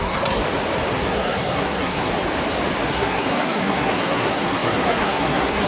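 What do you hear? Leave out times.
Creek water running over rocks: a steady rush of flowing water.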